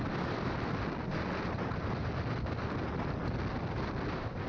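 Loud, steady wind rush buffeting the microphone, heaviest in the low end, with a few faint ticks over it.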